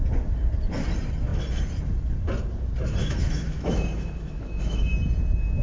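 Train rolling by with a low rumble and irregular metallic clanks. A thin, steady high-pitched squeal sets in about four seconds in, typical of wheel flanges squealing on the rail.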